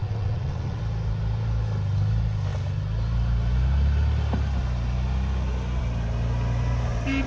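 Off-road vehicle engine running at low revs as it crawls along, its pitch rising a little and falling again.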